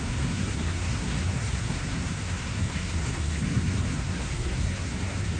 Waters Edge - Severe Warned Storm
A line of severe warned storms came across the metro in the evening which put us under a Sever Thunderstorm warning and a Tornado warning for the adjacent county. The outdoor warning sirens can be heard early in the recording for the Severe Thunderstorm warning and then later from the adjacent county for the tornado warning. Rainfall rates at the beginning of the storm were measured by my weather station at 8.6 inches per hour and we got about 1.25 inches in a half hour. Luckily we didn't get much wind so there was no damage.
Minnesota, United States, 11 May 2022, 20:00